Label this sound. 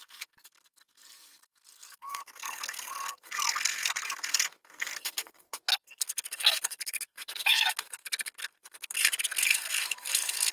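file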